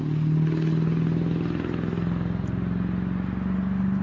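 An engine running steadily, its pitch rising slowly.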